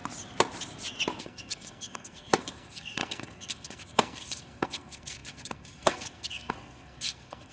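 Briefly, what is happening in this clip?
Tennis ball being struck by rackets and bouncing on a hard court during a rally.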